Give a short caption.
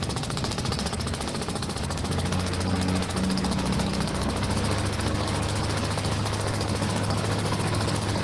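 Powermatic Model 87 20-inch vertical metal-cutting band saw running with no cut in low range, its 2 hp three-phase motor and variable-speed drive giving a steady hum.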